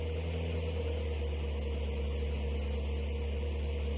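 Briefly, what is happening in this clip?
Ferrari F40's twin-turbocharged V8 idling with a steady, even low drone.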